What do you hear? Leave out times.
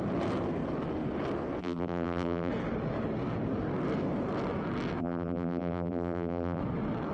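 Jet noise from an F-22 Raptor's twin Pratt & Whitney F119 afterburning turbofans as it climbs steeply away after takeoff.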